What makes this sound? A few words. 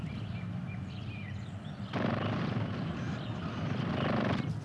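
bird song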